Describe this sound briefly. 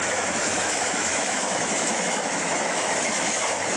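Class 450 Desiro electric multiple unit pulling out of the platform.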